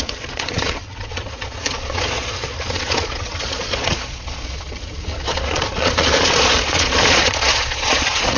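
Newspaper wrapping being pulled off a potted cactus and crumpled by hand, crackling and rustling throughout and growing louder in the last few seconds.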